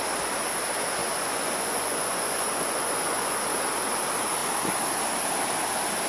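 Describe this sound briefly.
Rainforest insect chorus: a steady high-pitched buzzing drone over a constant hiss.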